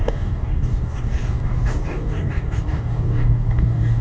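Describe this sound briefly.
German Shepherd panting close to the microphone while mouthing at a person's sleeve.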